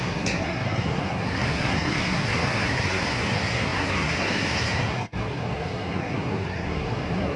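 Steady rushing noise of a river in flood, with no distinct events; the sound drops out for an instant about five seconds in.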